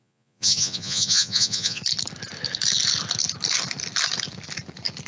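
A trading-card pack wrapper being torn open and crinkled by hand: a dense, irregular crackle of plastic that starts about half a second in.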